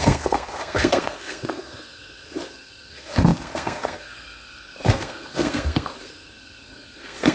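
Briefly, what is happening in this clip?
Sneakers being handled and moved about on a carpeted floor.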